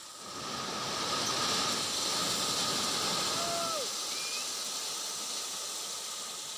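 Crushed stone pouring in a rush off the raised bed of a Hino dump truck. The rush swells about half a second in and slowly eases off, with a faint steady whine underneath.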